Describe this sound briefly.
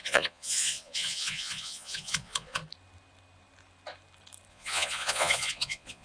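Kitchen preparation sounds in short bursts: a wire whisk beating eggs in a glass measuring cup, with rapid clicking and sloshing, among other utensil and liquid handling noises.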